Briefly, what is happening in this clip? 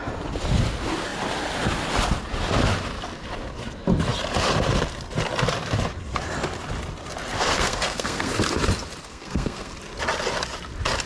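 Trash being rummaged through by hand in a dumpster: continuous rustling and clattering of debris, with many sharp knocks and bangs at irregular intervals as objects are shifted and dropped.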